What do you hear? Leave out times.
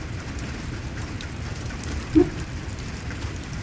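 Steady thunderstorm rain falling on surfaces, with many small drop ticks throughout.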